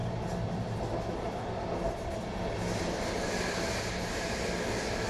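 Train running noise heard inside an Intercity coach hauled by a DB Class 101 electric locomotive: wheels rolling on the rails with a steady low hum. About two and a half seconds in, a hiss joins.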